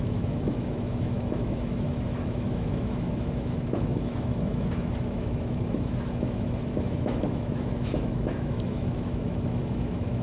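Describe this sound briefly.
Dry-erase marker writing on a whiteboard: faint scratchy strokes and a scattering of small taps as the letters are formed, over a steady low room hum.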